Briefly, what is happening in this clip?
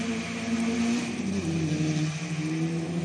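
A motor vehicle's engine running, its pitch rising and falling as it revs.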